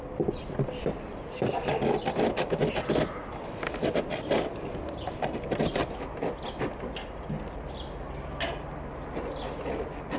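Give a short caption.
Walnuts being grated on a conical metal box grater held against a wooden board.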